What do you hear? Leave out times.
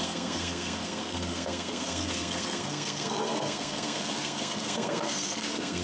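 Olive oil and tuna fat sizzling on a hot baking tray around a tuna collar just out of the oven.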